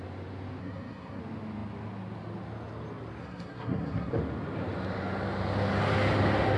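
Motorcycle engine running steadily at low speed, with wind rushing on the microphone that grows louder in the last couple of seconds.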